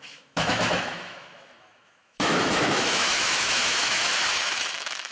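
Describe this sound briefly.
Hot Fireworks' American Tribute 9-shot consumer cake firing its last shells.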